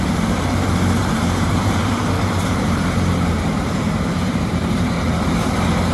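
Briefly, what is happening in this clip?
Terex RH170 hydraulic mining front shovel working through its dig-and-load cycle: a steady engine drone with a constant low hum.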